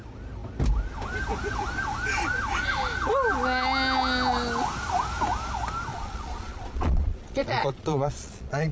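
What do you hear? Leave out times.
Road traffic: car engines running past.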